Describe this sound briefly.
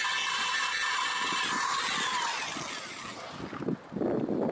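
Power drill motor whining steadily at speed.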